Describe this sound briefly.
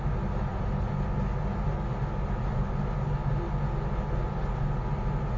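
Large ship's engines running steadily: a deep, even rumble with a steady whine over it, unchanging throughout.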